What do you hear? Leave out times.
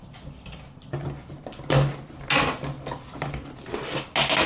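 Handling of a hockey card box: a metal tin box is set down and opened and its inner box lifted out, giving many irregular clicks, taps and knocks of hands, lid and packaging.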